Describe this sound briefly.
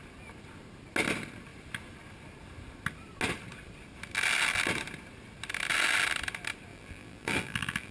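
Aerial firework shells bursting: sharp bangs at irregular intervals, well over a dozen.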